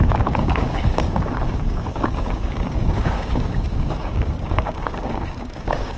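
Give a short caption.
Mountain bike riding fast down a rocky trail: wind noise on the microphone with tyres on gravel and the bike rattling and clicking over rocks and bumps.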